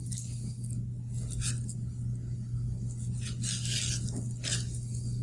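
Knife scraping and slicing through salmon flesh along the spine, in several short scratchy strokes, over a steady low hum.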